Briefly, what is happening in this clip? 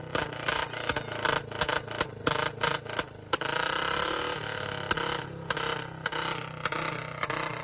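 Royal Enfield Bullet single-cylinder engine running with its exhaust led through a long pipe laid on the ground, revved repeatedly.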